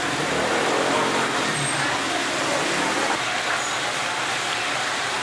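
Deep-frying: food sizzling in hot oil in a large wok, a steady hiss with faint voices over it.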